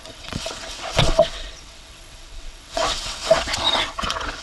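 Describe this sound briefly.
A dog panting as it plays with a stick.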